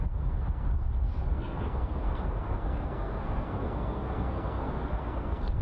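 Bulleid Merchant Navy class steam locomotive 35028 Clan Line approaching at speed, its three-cylinder exhaust beats running together into a continuous rush, over a heavy low rumble.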